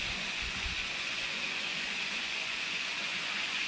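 Steady rush of water from a pool fountain jet spraying and splashing into a shallow pool, with some low rumbles in the first second.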